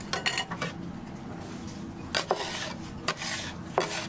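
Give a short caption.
A metal spatula scrapes and knocks on a steel flat-top griddle in a series of sharp, irregular strokes.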